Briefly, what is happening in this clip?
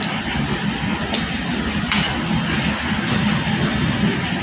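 A steel ladle clinking against the rim of a steel pot, a handful of sharp knocks, over the steady bubbling of water at a rolling boil.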